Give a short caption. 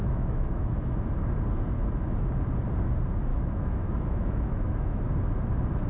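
Steady road noise of a car driving at cruising speed on a paved highway: an even low rumble of tyres and engine with no distinct events.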